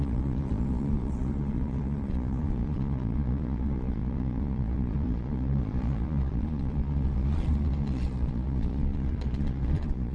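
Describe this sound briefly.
Car driving on a paved highway, heard from inside the cabin: a steady low engine and tyre rumble with a few light clicks.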